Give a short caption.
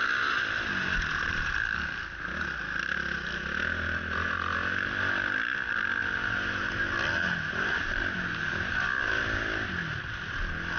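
Motocross dirt bike engine revving up and falling back again and again through the gears as the bike is ridden hard, heard from a helmet-mounted camera over a steady rushing noise, with occasional clatters.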